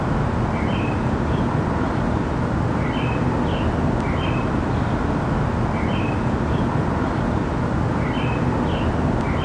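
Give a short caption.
Outdoor ambience: a steady low rumbling noise.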